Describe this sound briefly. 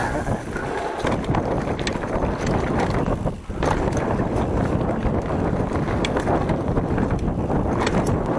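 Wind buffeting the microphone and the knobby tyres of a Giant Trance full-suspension mountain bike rumbling over a dirt forest singletrack at speed, with the bike's chain and frame rattling over bumps. The noise dips a few times as the pace eases.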